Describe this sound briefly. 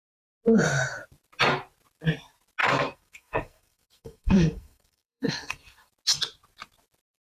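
Close-miked mouth sounds of someone eating amala and black soup with fish by hand: wet smacking, chewing and sucking, in irregular short smacks and clicks with brief gaps between them.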